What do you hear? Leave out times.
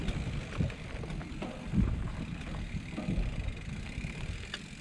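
Mountain bike riding down a dirt flow trail: wind rumbling on the microphone over tyre noise, with scattered sharp clicks and rattles from the bike.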